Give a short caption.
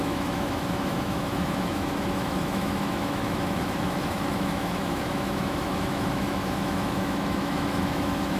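John Deere 9600 combine's six-cylinder turbo diesel running at a low idle.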